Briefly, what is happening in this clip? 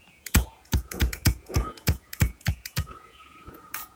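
Stylus tapping on a tablet's touchscreen during handwriting.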